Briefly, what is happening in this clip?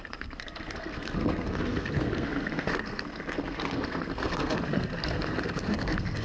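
Mountain bike descending a rocky, loose trail: tyres crunching and crackling over stones, with the bike's chain and components rattling.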